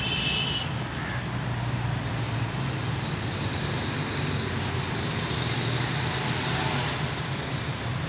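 Steady outdoor background noise with a low hum, like distant road traffic. A brief high-pitched call sounds about half a second in.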